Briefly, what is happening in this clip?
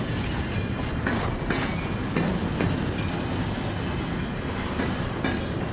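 Freight train of container flatcars rolling past, a steady rumble of wheels on rail with a constant stream of clicks and knocks from the wagons' wheels and couplings.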